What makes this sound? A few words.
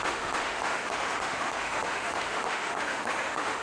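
applause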